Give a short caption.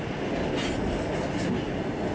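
Suburban train running on the track, heard from inside its vestibule: a steady running noise with irregular sharp clacks from the wheels on the rails.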